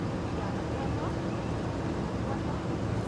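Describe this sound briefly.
Steady hum of an idling vehicle engine, with a constant low tone and faint, brief voices over it.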